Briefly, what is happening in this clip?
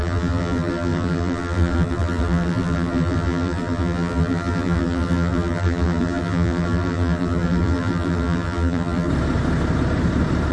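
Caterpillar C13 ACERT diesel engine of an MCI D4500CL coach running steadily, heard from on board the bus, with no revving or shifts.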